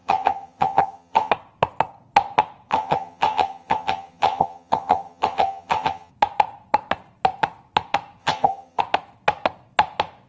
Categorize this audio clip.
Sound effects > Animals